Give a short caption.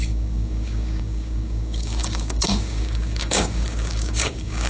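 Hands pressing and stretching glossy slime loaded with sequins and glitter in a glass dish, giving sharp pops, clicks and crackles.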